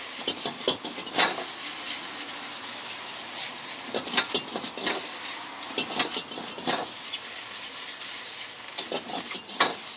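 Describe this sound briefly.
Egg fried rice sizzling in a wok over a high gas flame, with a metal ladle scraping and knocking sharply against the wok at irregular intervals as it is tossed and stirred.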